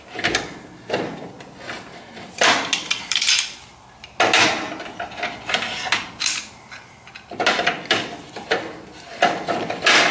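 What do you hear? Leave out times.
Pliers clicking and scraping on the plastic nut that holds a gas grill's push-button igniter and against the stainless steel control panel as the nut is worked loose. The clicks and scrapes come irregularly.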